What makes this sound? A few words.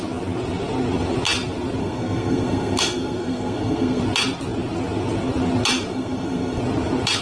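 metronome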